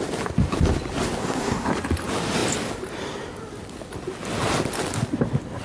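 Scattered knocks and thumps on a bass boat's deck at irregular intervals, over a light steady hiss.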